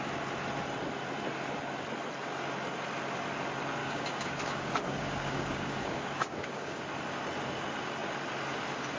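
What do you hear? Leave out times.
Kubota rice combine harvester's diesel engine running steadily as the machine drives off.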